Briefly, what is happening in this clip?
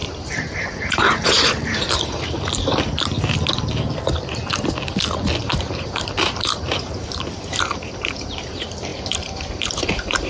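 A person chewing mouthfuls of rice and vegetable curry eaten by hand, close to the microphone: steady chewing with many small mouth clicks, a few of them louder.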